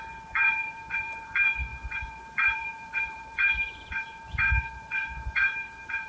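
Railway level-crossing warning bell ringing steadily, about two strikes a second alternating stronger and weaker, signalling that the barriers are down for an approaching train.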